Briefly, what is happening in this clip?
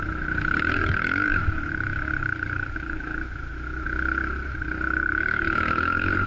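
Honda XR100R dirt bike's small four-stroke single-cylinder engine running under way.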